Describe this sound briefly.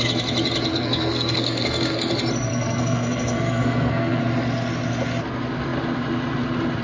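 Metal lathe running while a twist drill in the tailstock bores through a grade 8 steel bolt held in the chuck.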